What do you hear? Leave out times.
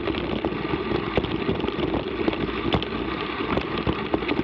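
Mountain bike riding along a rough dirt track: a steady muffled rumble of tyres and wind with constant small rattling clicks from the bike.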